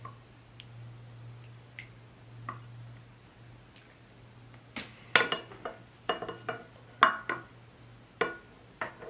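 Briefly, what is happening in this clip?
A plastic serving ladle knocking and clinking against a glass serving dish and plates while food is dished out.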